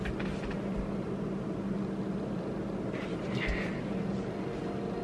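Steady low hum of background room noise, with a few faint clicks.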